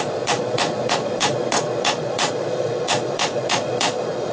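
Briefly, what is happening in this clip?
Hand hammer forging red-hot rebar on an anvil: a few slower, louder blows.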